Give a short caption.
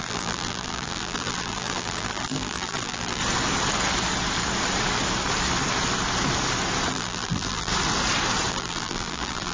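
Shredded cabbage and carrot sizzling in a non-stick pan, a low steady hiss.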